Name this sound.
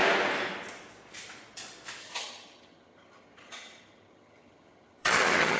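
air rifle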